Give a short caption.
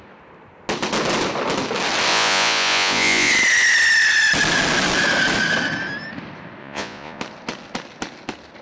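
A 258-shot, 1.25-inch Premier Salute "Tsarsky Salyut" firework cake firing volley after volley.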